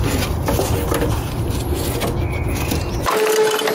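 A few faint clicks and small knocks from hands working at the car battery's fittings in the engine bay, over a low background rumble. About three seconds in, this gives way to a steady faint hum.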